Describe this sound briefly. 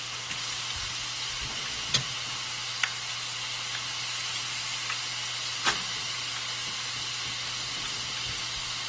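Hot oil sizzling steadily as thin chruściki pastry dough deep-fries in a pan, with scattered sharp clicks of metal forks against the pan.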